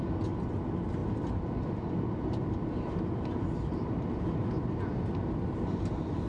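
Steady cabin rumble inside a Boeing 737-900ER taxiing on the ground, its CFM56 engines at idle carrying a faint steady whine, with scattered light clicks and rattles.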